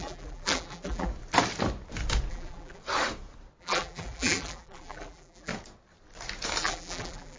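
Plastic shrink wrap crinkling and tearing as a sealed box of trading cards is unwrapped, with cardboard boxes being handled, in a string of short, irregular rustles.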